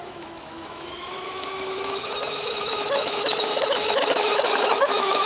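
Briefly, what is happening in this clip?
Mono 1 RC racing boat's Feigao brushless electric motor and Graupner K33 three-blade propeller running at speed.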